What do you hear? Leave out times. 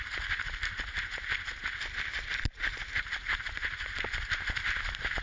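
Sled dog running in harness, heard from a camera on its harness: a steady rapid patter and rattle of paws and gear, with a few sharp knocks.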